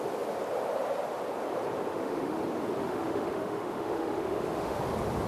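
A steady, rushing, wind-like noise, with a deeper rumble coming in about four and a half seconds in.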